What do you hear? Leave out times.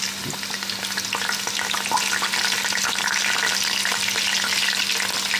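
Sliced onions sizzling and crackling as they start to fry in hot oil with whole spices in an aluminium pot.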